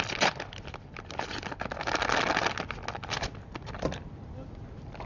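Paper wrappers being peeled and torn off sticks of butter: irregular crinkling and tearing of the paper, loudest about one and a half to two and a half seconds in.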